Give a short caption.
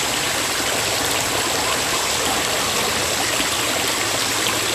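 Small, shallow stream flowing steadily over rocks, an even, unbroken rushing of water, with a thin steady high-pitched tone above it.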